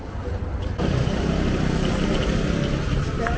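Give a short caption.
Outdoor promenade ambience.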